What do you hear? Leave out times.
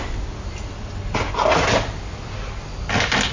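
Steel gears and parts of a Honda B-series manual gearbox being handled on a workbench.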